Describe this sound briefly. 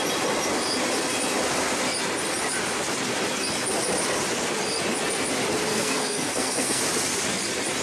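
A freight train of tank cars and covered hoppers rolling past close by at a steady pace: constant wheel-on-rail noise, with faint high ticks repeating evenly.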